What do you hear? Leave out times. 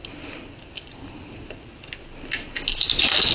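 Scattered light clicks and taps of a small cutting tool at the edge of a diamond painting canvas.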